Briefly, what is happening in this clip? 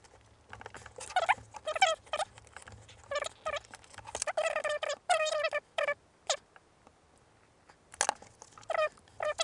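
Hobby knife blade scratching through thin box card along a steel rule on a cutting mat, in many short strokes in quick runs with pauses between.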